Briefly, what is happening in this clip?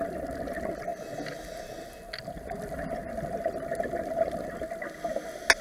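Underwater ambience picked up by a diving camera: a steady low rush and hum of the water.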